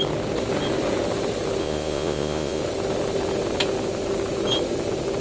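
Pitts S-2B's six-cylinder Lycoming engine and propeller running steadily at low power during the ground roll, heard from inside the open-framed cockpit.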